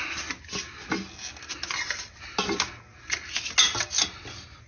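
Irregular metallic clinks, knocks and scrapes as a red telescoping oil drain pan on its stand is moved into place under a car's engine. The sharpest clank comes about four seconds in.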